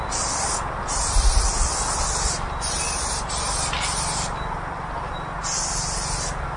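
Aerosol spray-paint can hissing in several short bursts broken by brief pauses, as paint is sprayed onto the wagon side.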